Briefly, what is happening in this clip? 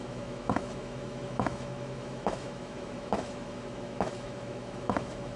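A single heavy, breathy exhale or gasp.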